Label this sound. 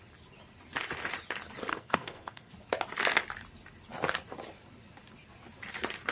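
potting medium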